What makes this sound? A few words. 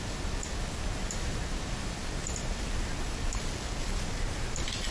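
computer mouse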